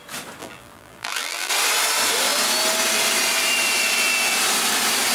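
Belt sander with a dust-extraction vacuum hose attached, sanding the edge of a wooden strip. It starts about a second in, a rising whine as the motor spins up, then runs steadily.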